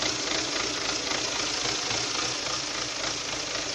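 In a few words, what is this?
car engine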